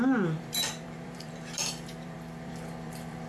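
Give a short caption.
Cutlery clinking against dishes.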